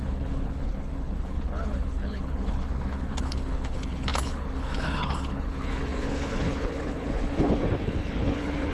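Vehicle cabin noise while driving slowly on a rough dirt road: a steady low engine and tyre rumble, with a cluster of clicks and rattles about three to five seconds in.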